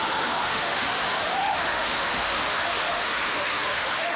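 Audience applauding, a steady wash of clapping.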